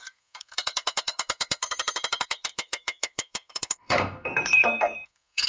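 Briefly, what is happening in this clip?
Metalworking on forged steel hinges in short cut-together bursts: rapid rasping and ticking tool strokes on the steel.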